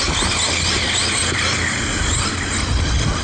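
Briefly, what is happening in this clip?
Traxxas E-Maxx brushless electric RC monster truck's motors and gears whining high-pitched, rising and falling with the throttle as its studded tyres churn through deep snow.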